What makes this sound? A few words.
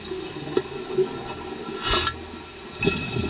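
scuba bubbles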